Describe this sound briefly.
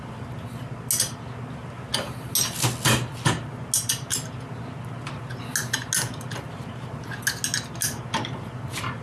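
Irregular metallic clicks and clinks of a wrench working the bolts on a Snapper mower's drivetrain gear cover.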